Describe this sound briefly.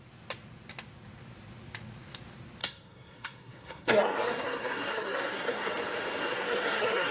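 A few light clicks.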